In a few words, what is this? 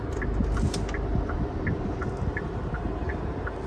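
vehicle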